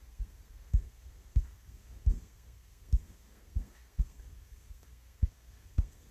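Irregular soft thumps with faint clicks, about one or two a second: fingers tapping and swiping on a phone's screen close to its microphone.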